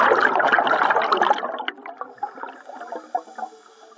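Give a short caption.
Scuba diver breathing underwater through a regulator.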